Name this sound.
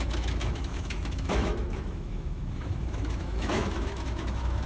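garbage truck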